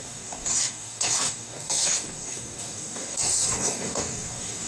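Sliced onions sizzling steadily as they fry in oil in a wok-shaped metal pan, with a slotted metal spatula scraping against the pan in about nine quick strokes; after about four seconds the stirring stops and only the sizzle goes on.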